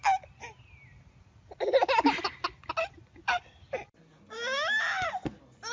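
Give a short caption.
A baby laughing heartily in repeated bursts of belly laughter, ending in a quick run of chuckles.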